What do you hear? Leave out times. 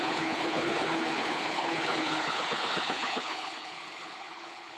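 Seibu 2000 series electric multiple unit approaching and passing close by, its wheels and motors running on the rails.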